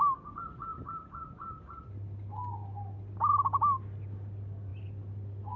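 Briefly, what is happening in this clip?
Zebra dove (perkutut) cooing.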